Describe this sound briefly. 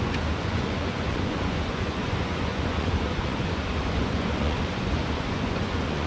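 Steady rush of flowing river water.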